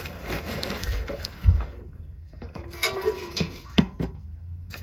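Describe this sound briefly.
Potting soil being scooped from its plastic bag with a plastic tub and poured into a plastic flowerpot: rustling and pattering, with a few light knocks.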